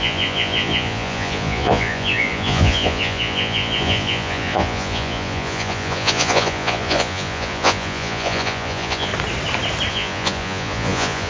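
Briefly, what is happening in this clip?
Birds calling over a steady forest background hiss.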